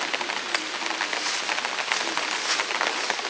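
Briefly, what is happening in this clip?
Rain pattering on bare inscribed stone: a dense, steady patter of many small drops.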